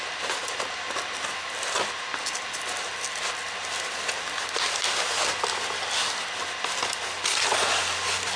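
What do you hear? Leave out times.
A dog tearing and chewing cardboard and a paper shipping label. Repeated crinkling, crunching and sharp snaps.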